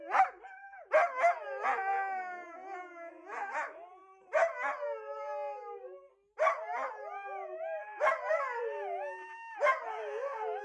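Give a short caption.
Huskies howling and 'talking' back together in long, wavering woo-woo calls that slide up and down in pitch, one voice often holding a steadier lower note beneath another.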